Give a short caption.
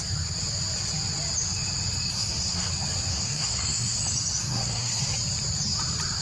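Steady, high-pitched drone of forest insects, holding two even pitches throughout, over a low rumble, with short high chirps now and then.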